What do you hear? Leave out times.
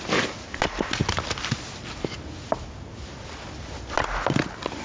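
Hatchet chopping and splitting small firewood, including a birch log, on a wooden chopping block: several sharp knocks.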